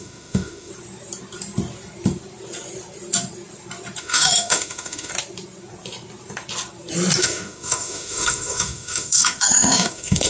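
Small metal parts clicking and clinking as bolts are fitted into a metal mic adapter module by hand, with scattered knocks and handling noise. The loudest burst of handling comes about nine seconds in.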